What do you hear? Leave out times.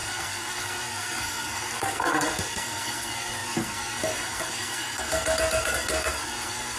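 Stand mixer running steadily, its wire whisk beating flour into cake batter in a stainless steel bowl, with a few brief clatters along the way.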